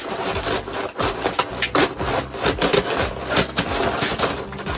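Plastic bubble-wrap packaging rustling and crinkling as it is handled and pulled open, with irregular crackles throughout.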